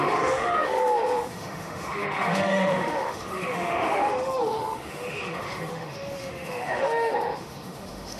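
Red deer stags roaring in the rut: several long, pitched calls that rise and fall, with a short one about three quarters of the way through.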